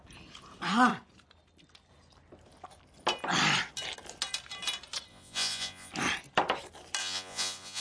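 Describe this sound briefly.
Loud hand-eating of meat curry.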